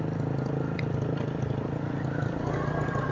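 A small motorcycle engine running steadily as it is ridden along.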